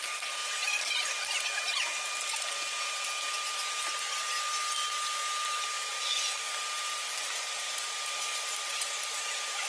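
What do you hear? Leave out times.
A machine runs in the background with a steady high whine and hiss. Over it come scattered clicks and taps as metal tubes, bolts and nuts are handled and fitted into a steel frame.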